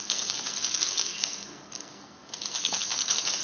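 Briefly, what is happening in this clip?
Sucking a drink up through a straw: four long draws, each a rapid crackly slurp as air and liquid rattle up the straw, with short pauses between.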